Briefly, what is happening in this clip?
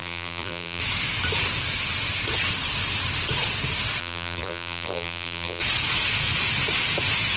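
Pork belly sizzling in hot fat in a steel wok, with a metal spatula clinking and scraping against the pan at irregular moments as the meat is stirred.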